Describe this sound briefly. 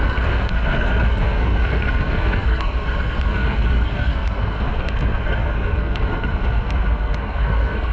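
Motorcycle engine running, with wind noise on the microphone and tyre hiss on a wet road.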